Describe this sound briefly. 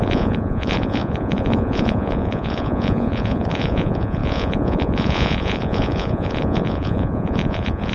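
Wind buffeting the microphone of a camera on a moving bicycle, a steady crackling rush with road and tyre rumble underneath.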